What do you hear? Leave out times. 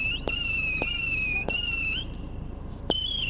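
Missile cake firing in rapid succession: each missile leaves with a sharp pop and flies with a high whistle.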